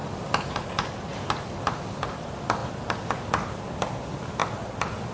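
Chalk tapping and scratching on a chalkboard during handwriting: faint, irregular clicks, about two a second.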